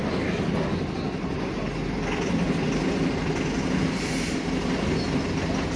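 Mercedes-Benz OF917 bus's four-cylinder turbo-diesel engine running steadily, heard from inside the driver's cab, with a brief hiss about four seconds in.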